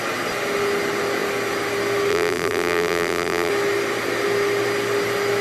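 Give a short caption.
Commercial upright vacuum cleaner running steadily as it is pushed over carpet to lift dry soil, its motor giving an even hum with a strong steady whine.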